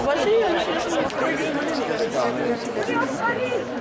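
Indistinct chatter of several people talking at once, voices overlapping, a little louder in the first second.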